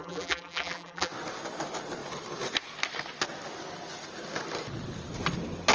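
Skateboard wheels rolling on concrete, with a series of sharp clacks from the board hitting the concrete, the loudest just before the end. The rolling turns to a deeper rumble about five seconds in.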